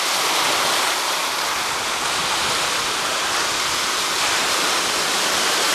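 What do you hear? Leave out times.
Small Pacific waves breaking close in and washing up and back over a sandy beach.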